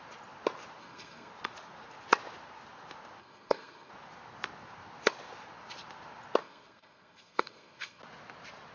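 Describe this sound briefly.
A tennis ball hit back and forth with rackets on a hard court in a steady rally.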